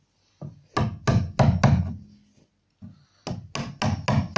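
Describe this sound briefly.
A chisel struck with rapid light hammer taps, chopping out a shallow notch in a timber cupboard frame. The taps come in three runs.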